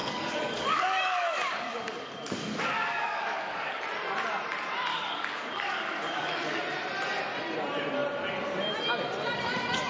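Fencers' shoes squeaking and thudding on the piste as two sabre fencers step back and forth, with one sharp stamp about two and a half seconds in, over a murmur of voices echoing in a large hall.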